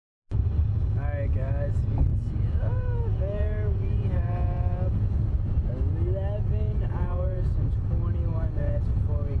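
After a moment of dead silence, loud steady road rumble inside a moving car begins abruptly, with a voice singing over it, holding and sliding between notes.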